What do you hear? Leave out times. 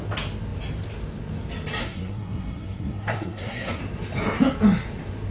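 Eating sounds over hot ramyeon: several short hissing blows and slurps at the noodles, with metal chopsticks clinking against the aluminium pot.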